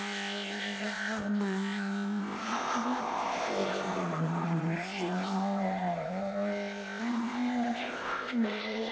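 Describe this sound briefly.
Rally car engines at full throttle on a tarmac stage, one car after another. The engine note climbs high and drops back several times as the cars shift and brake.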